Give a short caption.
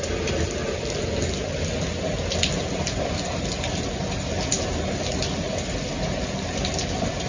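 Steady rain falling onto wet paving, with many single drops ticking and splashing.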